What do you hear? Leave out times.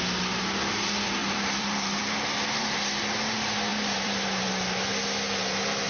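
Turbocharged diesel engine of an International 966 Limited Pro Stock pulling tractor running flat out under load as it drags the sled, its pitch sagging slowly as the load builds.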